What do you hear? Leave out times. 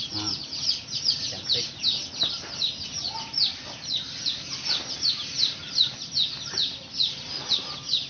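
Yard sounds: a rapid, even run of short high chirps goes on throughout.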